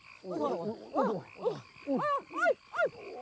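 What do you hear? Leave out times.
A chorus of frogs croaking at night: many short calls that rise and fall in pitch, repeating and overlapping one another.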